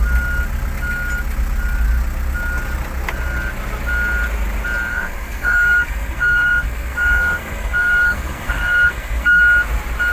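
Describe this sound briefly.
Heavy truck diesel engine running with a steady low rumble.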